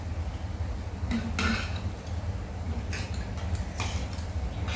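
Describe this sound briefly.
Sounds of a family meal: chopsticks and spoons tapping and scraping on bowls and plates, and a few short throaty vocal noises, over a steady low hum.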